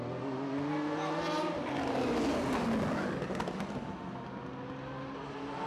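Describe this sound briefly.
A string of endurance race cars (prototypes and GT cars) pass at speed one after another.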